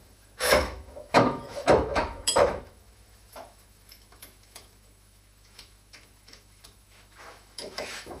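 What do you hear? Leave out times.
Metal clinks and clanks of a steel spanner on the nuts as a chuck backing plate is tightened onto a lathe spindle.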